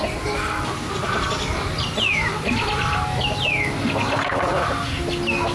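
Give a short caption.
Chickens clucking, with short high falling peeps a few times.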